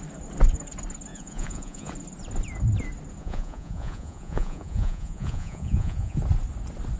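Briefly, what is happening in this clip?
Footsteps on a paved walkway heard from a body-worn action camera.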